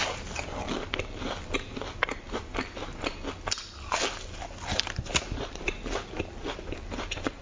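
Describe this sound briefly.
A person biting into and chewing crisp round sandwich biscuits, picked up close on a lapel microphone: a dense, irregular run of sharp crunches with chewing in between.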